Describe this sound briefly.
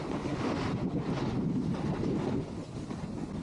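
Snowboard riding over chopped-up packed snow.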